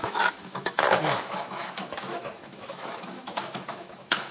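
Metal ladle stirring a thick, creamy mixture in a steel pan, scraping and clicking irregularly against the metal, with one sharper knock near the end.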